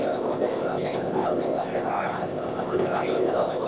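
Dense, overlapping babble of many men's voices studying Torah aloud in pairs in a yeshiva study hall (beit midrash), holding at a steady level.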